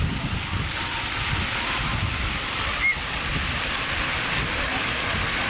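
Water-park splash pad fountains spraying and pouring water onto the play surface, a steady hiss, with a brief high squeak about three seconds in.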